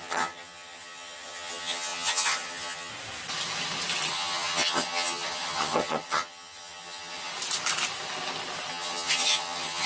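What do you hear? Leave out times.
Eggs and cherry tomatoes sizzling in a frying pan while wooden chopsticks stir and scramble them, with repeated sharp taps and clicks of the chopsticks against the pan.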